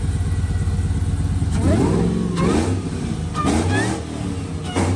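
Pontiac G8's supercharged LSA V8 rumbling as the car rolls past at low speed, its engine note rising briefly about three times with small throttle blips.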